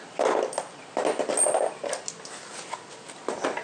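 Clunks and clatter of a mobility scooter's metal rear transaxle frame being handled and shifted: a sharp knock about half a second in, a run of rattling knocks a second later, then a few faint taps.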